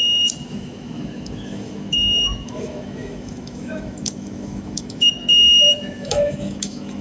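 Multimeter continuity beeper sounding three steady high beeps as test probes are touched to points on a circuit board: one ending about half a second in, a short one about two seconds in and a longer one about five and a half seconds in. Each beep marks a low-resistance path, a possible short, between the probed points. Faint clicks of the probe tips tapping the board come between the beeps.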